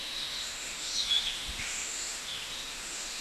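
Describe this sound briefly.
Small birds chirping and twittering: many short, quick, high calls overlapping, over a faint steady hiss.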